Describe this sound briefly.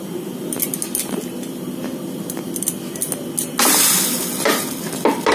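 Thin rolled roti dough, one side wetted with water, laid on a hot non-stick pan.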